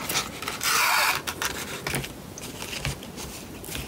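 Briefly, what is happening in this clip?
Brown suede ribbon being worked by hand: pulled off its plastic spool, cut, and threaded through punched holes in a cardstock pillow box.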